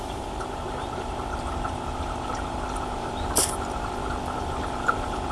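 Sharp single-tub washing machine on its spin setting, draining: a steady hum with water running out of the tub. One sharp click about three seconds in.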